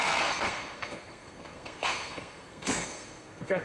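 Plastic phone-case moulds handled on the metal tray of a vacuum sublimation machine: a short rustling scrape at the start, then a few sharp clicks and taps about a second apart as the moulds are pressed into place.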